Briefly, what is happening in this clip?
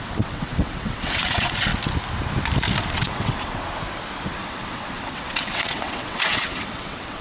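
The shot-up Blu-ray burner's thin sheet-metal cover and loose plastic parts handled: rustling, rattling and scattered clicks.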